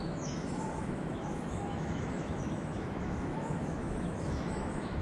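Small birds chirping, many short high calls and quick downward sweeps, over a steady background hiss, with one brief knock near the end.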